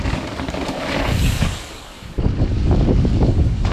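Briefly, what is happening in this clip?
Downhill mountain bikes riding a rough dirt trail.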